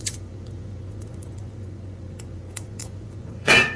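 Brittle sweet tamarind pod shells being cracked and peeled by hand: a few faint clicks, then one sharper crack near the end with a brief ring after it, over a faint steady hum.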